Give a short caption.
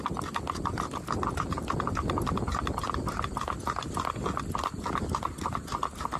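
A ridden horse's hooves clip-clopping on a paved road, a quick, steady run of hoofbeats that keeps going without a break.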